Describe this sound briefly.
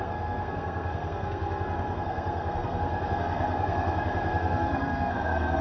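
Norfolk Southern diesel locomotive moving slowly with a string of freight cars. Its engine rumble and a steady whine grow steadily louder as it approaches.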